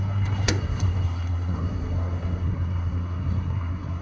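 Steady low outdoor rumble, with one faint click about two-thirds of a second in.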